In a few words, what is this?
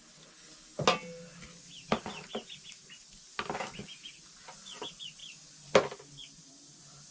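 cabbage cutting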